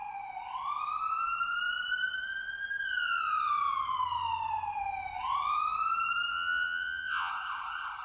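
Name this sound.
siren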